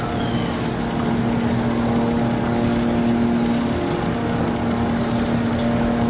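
Distant engine droning steadily at one pitch, growing a little louder about a second in.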